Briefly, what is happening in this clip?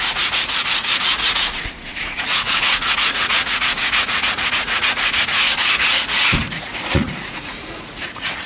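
Hand sanding sponge rubbed along the grain of a white-primed, black-glazed oak cabinet door in rapid strokes.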